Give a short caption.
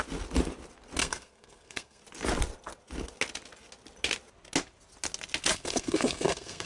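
Gym chalk blocks crushed and crumbled by hand: irregular dry crunches and crackles.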